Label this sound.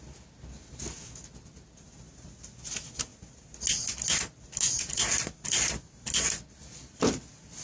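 clicks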